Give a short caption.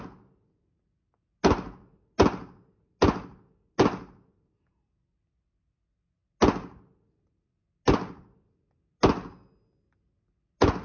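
Glock 19X 9 mm pistol fired in single shots at an uneven pace, each shot ringing briefly in the indoor range, about nineteen shots in all.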